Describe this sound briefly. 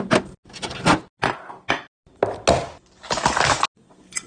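Food packaging and clear plastic storage bins being handled: plastic bags crinkling, and many quick taps and clacks as bags, pouches and packages are set into the bins.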